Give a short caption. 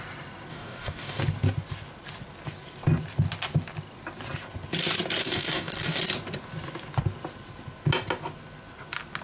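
A paper tissue rubbing and wiping over a tablet's glass, with the tissue rustling and crinkling, and a few sharp knocks as the tablet is handled and set down.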